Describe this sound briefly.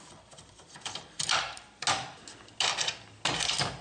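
Screwdriver backing out the two screws that hold a laser printer's fuser unit: irregular clicks, short scrapes and small metallic clinks.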